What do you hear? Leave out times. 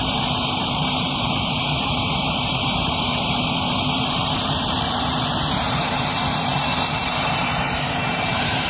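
Twin General Electric F404 turbofan engines of an F/A-18 Hornet running as the jet taxis, a steady jet whine with a loud rushing roar.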